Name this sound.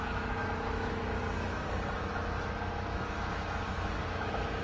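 engine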